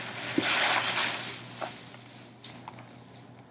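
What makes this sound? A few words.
plastic bag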